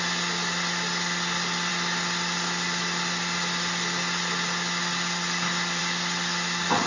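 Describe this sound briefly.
OKK VB-53 vertical machining center running: a steady high spindle whine over a constant lower machine hum.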